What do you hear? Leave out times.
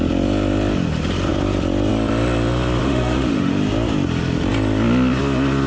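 Dirt bike engine being ridden hard.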